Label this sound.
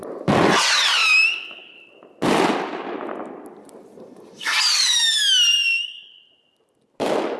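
firework rocket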